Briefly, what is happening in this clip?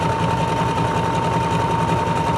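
Singer sewing machine stitching a one-step buttonhole at a steady speed, its motor holding one steady whining pitch under the fast needle stitching.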